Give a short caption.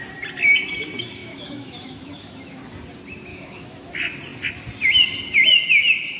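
Small birds chirping.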